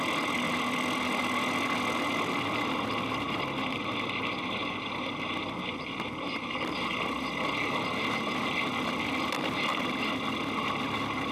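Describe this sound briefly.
Dune buggy engine running steadily while the buggy drives along a dirt road.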